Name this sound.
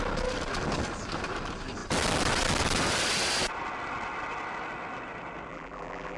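car crash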